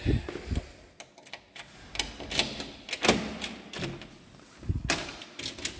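An apartment entrance door being unlocked and opened: a series of sharp clicks and clunks from the lock and door.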